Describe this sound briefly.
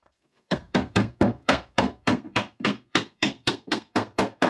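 Corded power drill at work fixing a wall shelf.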